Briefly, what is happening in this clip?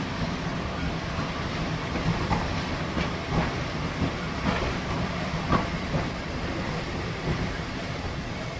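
Railway carriage rolling slowly through station pointwork, its wheels rumbling and clicking irregularly over rail joints and points.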